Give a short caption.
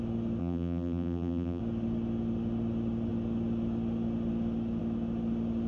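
Cockpit drone of a Cessna 310Q's twin piston engines and propellers in steady cruise: a constant hum with several fixed low pitches that does not change.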